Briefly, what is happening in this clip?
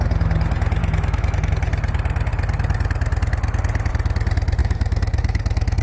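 A 2007 Harley-Davidson Street Bob's fuel-injected Twin Cam 96 V-twin idling through its factory exhaust.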